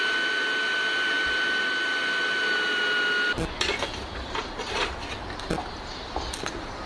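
Butane blowtorch flame hissing steadily with a high whistle, aimed into a charcoal chimney starter to light the coals. It cuts off abruptly about three and a half seconds in and gives way to scattered knocks and clicks.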